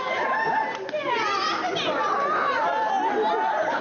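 Several people talking and calling out over each other, loudly, with no single voice standing clear.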